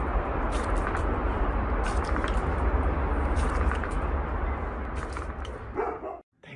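A dog barking and snapping at the jet of a garden hose spray nozzle, over the steady rush of the spraying water. The sound cuts off about six seconds in.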